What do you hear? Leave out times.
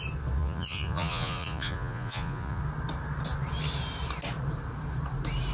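Rotor pick working the pins of a Cisa Astral lock under light tension: small irregular metallic clicks and scrapes as the pins are felt for binding. A steady low hum runs underneath.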